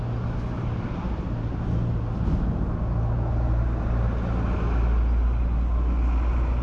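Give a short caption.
Strong gale wind rumbling on the microphone, mixed with steady road traffic.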